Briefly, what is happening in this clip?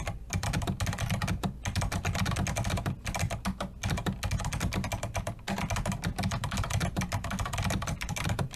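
Fast typing on a beige full-size mechanical keyboard, a dense stream of keystrokes.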